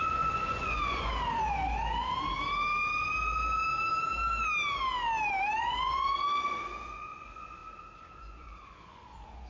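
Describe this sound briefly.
Fire truck siren, first cycling in a slow wail.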